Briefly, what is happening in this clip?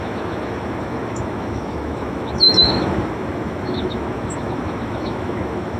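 Small songbirds calling at dawn.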